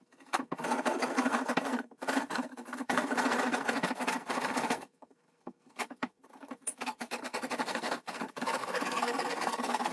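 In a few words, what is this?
drywall knife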